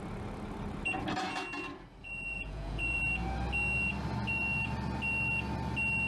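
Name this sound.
truck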